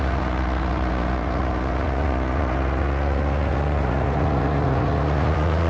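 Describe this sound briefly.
Paramotor's two-stroke engine and propeller running steadily in flight.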